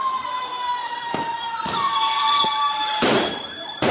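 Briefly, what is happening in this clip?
A siren wailing in repeated cycles: each time the pitch rises quickly.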